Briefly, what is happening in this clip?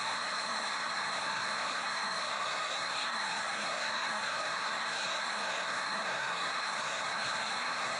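Gas brazing torch flame hissing steadily while a copper refrigerant line on a replacement refrigeration compressor is brazed.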